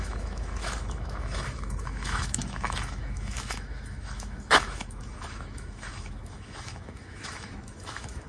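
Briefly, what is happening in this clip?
Footsteps on gravel as someone walks steadily, over a low steady rumble. One sharper click stands out late on.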